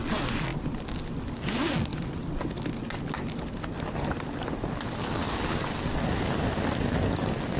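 Wood campfire burning and crackling, with two sharp pops about three seconds in; a steady hiss thickens from about five seconds in.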